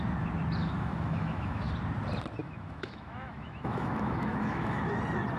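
Steady outdoor background noise with birds chirping. About two and a half seconds in come two sharp pops half a second apart, the first the loudest thing here, and the background drops away for about a second after it.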